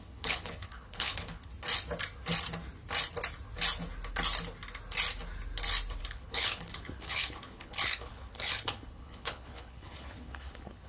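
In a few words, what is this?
ratchet wrench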